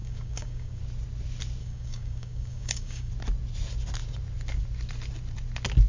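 Baseball trading cards being handled and sorted on a table: scattered soft clicks and slides of card stock, over a steady low hum. A louder thump comes about six seconds in.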